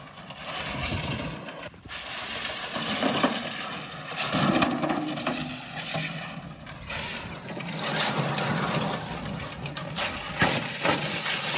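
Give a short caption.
The RC car's big empty plastic water-jug wheels bouncing and clattering down brick steps.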